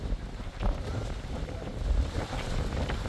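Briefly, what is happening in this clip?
Wind buffeting the microphone: an uneven low rumble that swells and drops in gusts, with a few light knocks scattered through it.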